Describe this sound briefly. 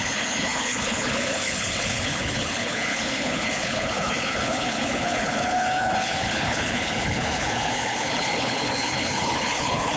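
Airbus Helicopters AS355N Ecureuil 2 twin-turbine helicopter starting up: a turbine whine rising slowly and steadily in pitch as the engine spools up, over a steady rushing noise.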